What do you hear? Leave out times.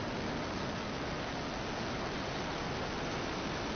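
Starship prototype's Raptor rocket engines firing for the flip and landing burn.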